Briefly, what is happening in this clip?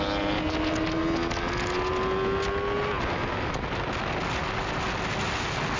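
Motorcycle engine running hard at track speed, heard from onboard with wind rushing over the microphone.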